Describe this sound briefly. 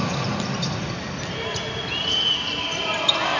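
Basketball dribbled on a hardwood court during live play, repeated ball bounces amid arena voices.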